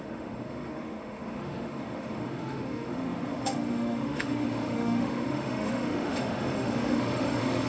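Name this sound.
fork and vehicle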